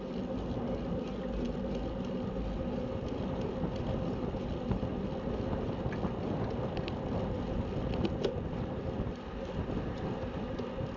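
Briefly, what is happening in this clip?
Road bicycle ridden at race speed: a steady whir of tyres and drivetrain over a constant heavy low rumble, with no let-up.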